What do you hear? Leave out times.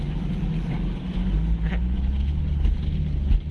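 Off-road 4x4's engine running as it drives through a muddy creek bed, heard from inside the cab, its pitch wavering. Muddy water splashes against the windshield.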